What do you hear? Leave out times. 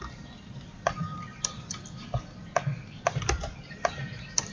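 Computer keyboard keys clicking as code is typed: a dozen or so separate keystrokes at an uneven pace, with short gaps between bursts.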